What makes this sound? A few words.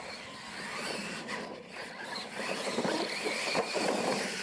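RC monster truck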